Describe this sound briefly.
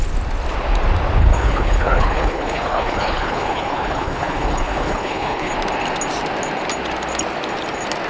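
Bicycle clattering and rattling over the rough wooden plank deck of an old trestle bridge, with many quick knocks over a low rumble.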